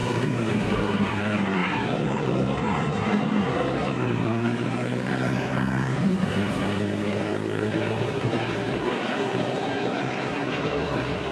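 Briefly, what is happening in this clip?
An Emirates Boeing 777's twin turbofan engines at takeoff thrust.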